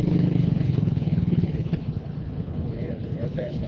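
A vehicle engine running steadily, its hum fading out about two seconds in.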